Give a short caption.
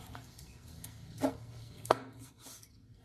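Knife chopping python skin on a wooden chopping board: a few sharp knocks of the blade striking the board, about four loud ones with quieter taps between.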